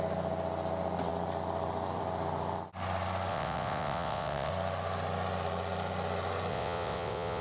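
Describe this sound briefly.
John Deere 6520 tractor engine running steadily under load as it pulls a tine cultivator through the soil.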